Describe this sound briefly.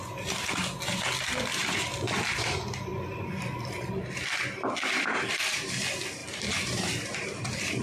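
Hands rubbing and squeezing flour and ghee together in a stainless steel bowl, with irregular rustling and scraping of fingers against the metal and occasional knocks on the bowl, as the mixture is worked into dough.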